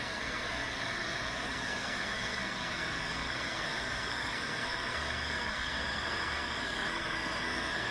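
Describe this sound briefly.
Electric heat gun blowing steadily, a constant hissing air rush with a faint steady whine, heating a lead jig head so that powder paint will stick to it.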